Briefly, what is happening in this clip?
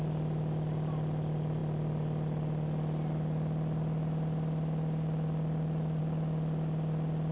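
Motorboat engine running steadily at speed while towing, loud, with a strong steady low hum that does not change in pitch.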